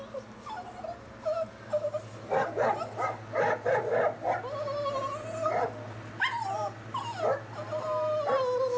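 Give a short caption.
Dogs whining and howling in long wavering cries, with short sharp barks and yips mixed in.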